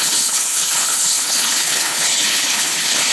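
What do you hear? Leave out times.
Plasma cutting torch hissing steadily as it burns holes in a steel bar.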